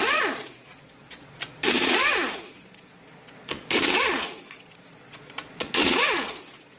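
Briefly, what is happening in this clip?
A power tool fitted with a Torx bit runs the transmission case bolts out one after another.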